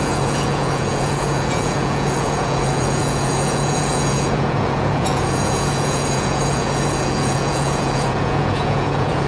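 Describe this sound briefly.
Metalworking machine running with a steady low hum and a high whine that comes and goes, typical of machine-shop cutting work.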